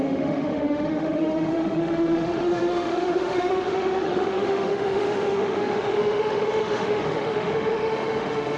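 Metro train accelerating out of the station: its traction motors whine, rising steadily in pitch, over the noise of the wheels on the rails.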